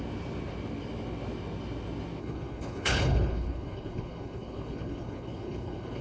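Steady low rumbling background noise, with one sudden loud bang about three seconds in that dies away over about half a second.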